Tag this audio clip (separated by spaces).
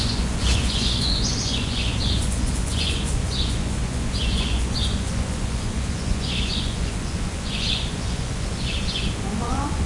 Ambience Garden Village